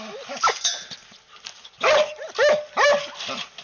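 A dog barking: a short yelp under a second in, then three loud barks about half a second apart in the second half.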